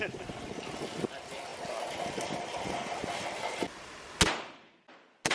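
Two revolver shots about a second apart near the end, each a sharp crack with a short echo off the concrete walls; the first is the louder. Before them, a steady rushing noise with muffled voices.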